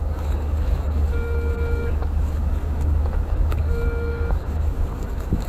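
Garrett ACE 250 metal detector sounding three short, steady mid-pitched beeps about two seconds apart as the coil passes over targets. A click comes just after the start, and a steady low rumble runs underneath.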